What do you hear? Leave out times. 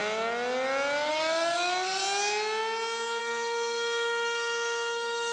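Sentry 10V outdoor warning siren sounding a wail on test.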